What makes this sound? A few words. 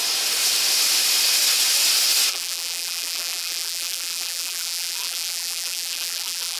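steam locomotive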